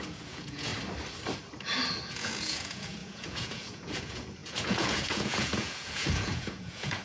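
Irregular rustling and shuffling of a person moving about and handling things, with a few sharper knocks, the loudest about four and a half seconds in.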